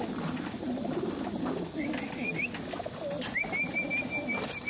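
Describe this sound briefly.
Crated racing pigeons cooing in a low, continuous murmur.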